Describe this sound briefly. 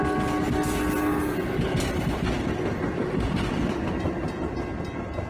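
Amtrak GE P42DC diesel locomotive sounding its multi-chime air horn for grade crossings: long blasts with one short among them, the grade-crossing signal of long, long, short, long. The last long blast drops in pitch as the locomotive passes, and two more long blasts follow at the lower pitch.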